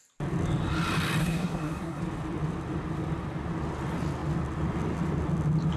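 Steady road noise and engine drone inside a Suzuki Alto's cabin as it drives, picked up by the dashcam's microphone. It starts suddenly about half a second in, with a brief rise in hiss about a second in.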